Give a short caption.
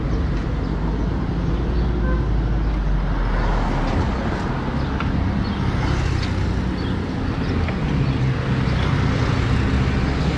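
Street traffic: motor scooters and cars running along the road, a steady engine hum with several vehicles passing close.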